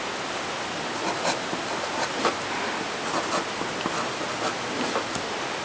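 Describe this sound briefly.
Fine-tipped pen scratching across paper in short, irregular strokes while a face is sketched, faint over a steady background hiss.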